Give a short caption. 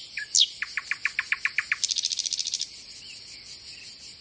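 Birds singing over a steady high-pitched insect chorus. There are a few chirps.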